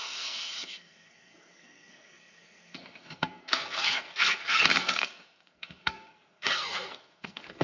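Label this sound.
air hose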